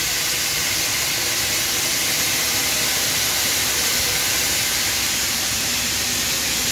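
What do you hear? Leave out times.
Ivatt Class 2MT 2-6-2 tank locomotive letting off steam.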